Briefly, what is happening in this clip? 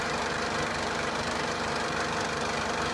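Perkins 1104C-44 four-cylinder diesel engine of a JCB 212S backhoe idling steadily. It is running again now that the weak electric fuel lift pump, which could not hold prime, has been replaced.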